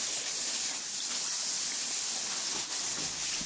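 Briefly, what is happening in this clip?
Chopped straw being poured from a woven plastic sack into a wooden feed trough and spread by hand: a steady dry rustling hiss with scattered light knocks.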